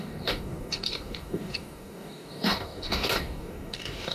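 Metal hand tools clicking and clinking against a Derbi engine crankcase during disassembly, with one sharp knock a little before two and a half seconds in.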